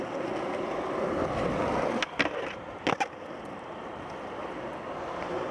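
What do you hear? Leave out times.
Skateboard wheels rolling steadily over rough pavement, with a scattering of sharp clacks from the board.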